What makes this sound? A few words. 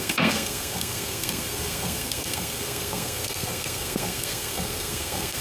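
clicks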